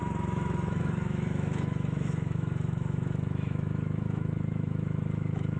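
Small auto-rickshaw engine running steadily with a fast, even chug, heard loud from inside the rickshaw's cabin as it drives along.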